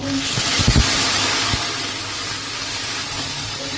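Water poured into a hot aluminium kadai of oil and fried potatoes, bursting into a loud sizzle about a quarter second in that eases gradually as the pour goes on, with a couple of low knocks from the pan. This is the water going in to start the curry's thin gravy.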